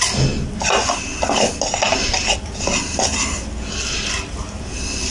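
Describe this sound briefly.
Spoon scraping and clinking against a stainless steel feeding bowl as crumbly egg-and-rusk mash is spooned into it.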